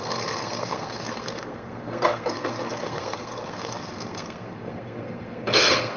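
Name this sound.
pouring water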